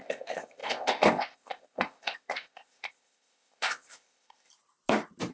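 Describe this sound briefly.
Sizzix Big Shot manual die-cutting machine being hand-cranked, a sandwich of clear plastic cutting plates and a metal die rolling through its rollers with irregular clicks and crunching scrapes.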